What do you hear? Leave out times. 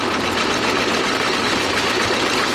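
Toko 810 small offset printing press running at speed, a fast, dense, steady mechanical clatter of its cylinders and sheet feed.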